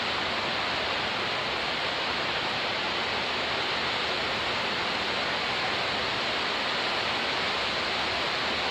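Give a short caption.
Caspian Sea surf, a steady unbroken wash of waves with no single breaker standing out.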